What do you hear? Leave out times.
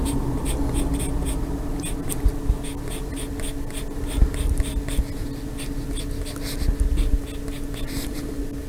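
Wax-based coloured pencil (Prismacolor Black Raspberry) scratching across paper in quick, irregular short strokes as it shades colour outward, with a faint steady hum underneath.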